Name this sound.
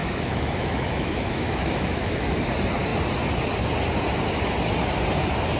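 river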